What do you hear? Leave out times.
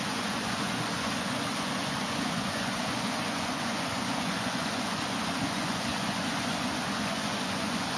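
Water rushing steadily down the concrete steps of a salmon fish ladder, pouring over each weir in a continuous even roar of falling water.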